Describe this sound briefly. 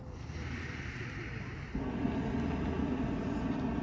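A motor running steadily at low speed.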